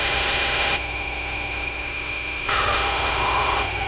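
Steady electrical hum with faint constant tones, the background of the cockpit audio feed between calls. A soft hiss briefly rises near the end.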